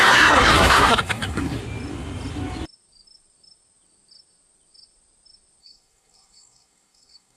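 A loud, excited human voice, shouting or screaming, fading out about a second in, followed by a quieter noisy stretch. Then near silence with only faint high chirps repeating about three times a second.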